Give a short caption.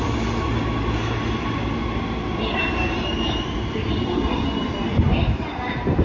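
Electric train pulling into a station platform: the wheels click over rail joints as it comes in, and its motor whine falls in pitch as it brakes.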